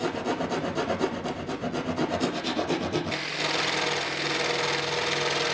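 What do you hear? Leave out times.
A hand rasp filing the edge of a hole in a plywood board with quick rhythmic strokes.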